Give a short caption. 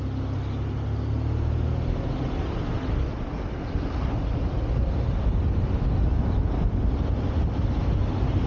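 Wind rumbling on the microphone of a vehicle-mounted camera moving along a road, over steady road and engine noise.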